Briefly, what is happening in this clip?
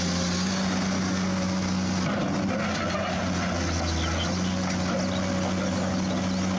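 Steady low engine drone that shifts pitch in steps a few times.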